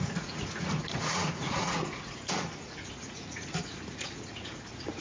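African bullfrog lunging at and seizing a dangled feeder mouse. Scuffling rustles, then one sharp wet snap about two and a half seconds in and a smaller click a second later.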